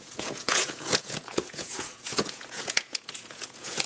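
Packaging crinkling and rustling in irregular sharp crackles as a cardboard shipping box is torn open and unpacked by hand.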